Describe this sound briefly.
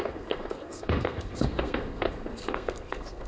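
Distant fireworks going off: a quick, irregular string of bangs and crackling pops.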